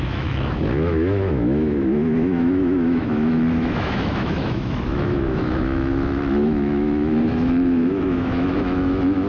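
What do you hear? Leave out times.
2019 Yamaha YZ250F's single-cylinder four-stroke engine, heard from the rider's helmet, revving up hard and falling back again and again as the rider accelerates, shifts gear and shuts the throttle.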